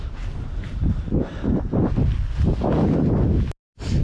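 Wind buffeting the camera microphone: a steady low rumble with irregular louder gusts. The sound cuts out completely for a moment just before the end.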